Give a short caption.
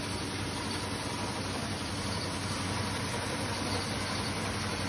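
Wheat cleaning and grinding machine running.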